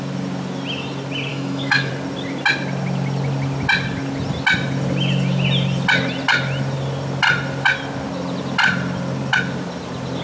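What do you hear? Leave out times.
Turkey calling.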